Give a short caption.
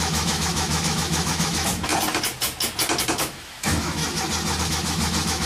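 1967 VW bus's air-cooled flat-four being cranked over by the starter in several long bursts with short pauses between them, turning over steadily without catching. The fuel filter is dry, so no fuel is reaching the carburettor after a year of sitting.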